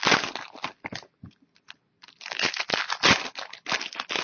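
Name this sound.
foil wrapper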